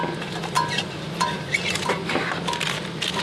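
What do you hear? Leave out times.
Tabletop gas burner running steadily under a kettle, with metal clinks, taps and knocks as coffee gear is handled.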